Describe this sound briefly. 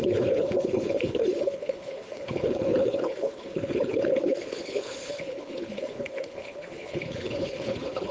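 Scuba regulator breathing underwater.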